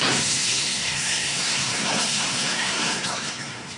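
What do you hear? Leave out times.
Kitchen tap running into a sink.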